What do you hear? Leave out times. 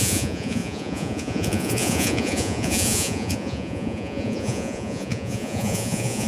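Utility knife blade slicing along the packing-tape seam of a cardboard box in short scraping strokes.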